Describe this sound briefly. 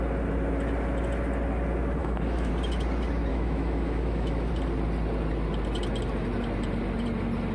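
Motor vehicle engine and road noise heard from inside the cabin while driving.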